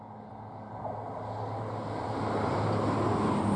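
Two CrossCountry Class 220 Voyager diesel multiple units passing at speed. The low drone of their underfloor diesel engines and the rush of wheels and air grow steadily louder as the train draws level.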